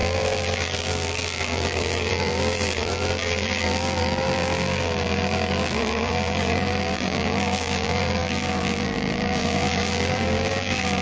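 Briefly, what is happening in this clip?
Two-stroke 328 brush cutter engine running at high speed, its pitch wavering up and down as the metal blade is swung through thick, tall dry grass. The grass makes frequent brief swishes and cracks as it is cut.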